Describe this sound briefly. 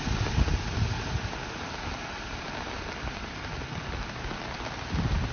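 Heavy rain pouring steadily onto a flooded street.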